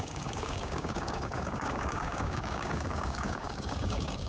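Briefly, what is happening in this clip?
Footsteps walking along a trail: a steady run of small knocks and crunches with a low rumble underneath.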